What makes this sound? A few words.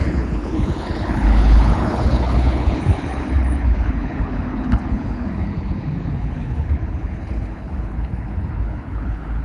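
traffic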